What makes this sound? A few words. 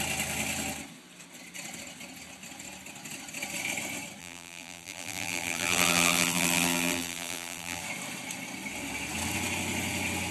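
truck engine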